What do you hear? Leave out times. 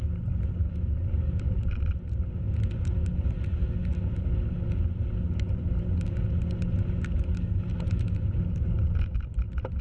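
Muffled low rumble of a bicycle ride heard through a sealed waterproof camera housing, which blocks most sound but passes road vibration and wind buffeting.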